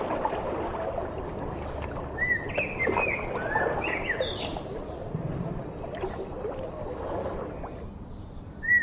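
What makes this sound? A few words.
birds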